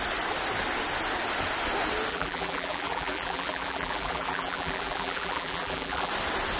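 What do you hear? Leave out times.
Waterfall and stream cascading over rock into a pool: a steady rushing of water.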